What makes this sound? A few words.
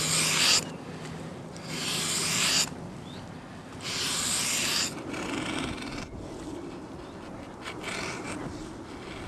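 knife sharpening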